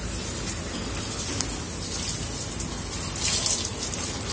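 Water jetting from a hose and spattering onto potted plants and their leaves: a steady hissing patter, slightly louder about three and a half seconds in.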